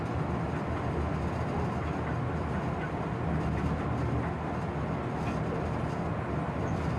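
Steady running noise inside the cab of a class 139 electric locomotive under way: a constant low rumble of wheels on rail.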